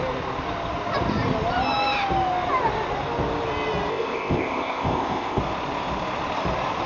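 Diesel lorry pulling a parade float drives slowly past, its engine running steadily under the voices of people on the float and around it; a drawn-out call rises and falls about one and a half seconds in.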